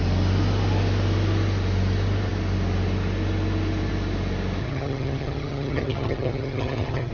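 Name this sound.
engine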